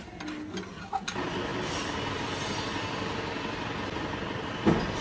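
A few light clicks of a spanner working on bolts, then a steady mechanical drone with one thump near the end.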